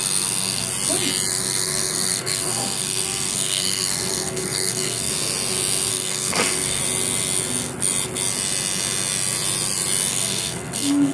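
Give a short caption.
Electric tattoo machine running steadily with a continuous hum as its needle works ink into the skin.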